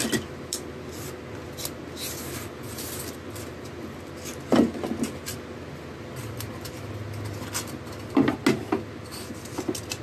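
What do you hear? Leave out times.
Pieces of foam insulation board being pushed and slid across the table of a hot-wire foam cutter: soft scraping and rubbing with small clicks, and a few louder knocks.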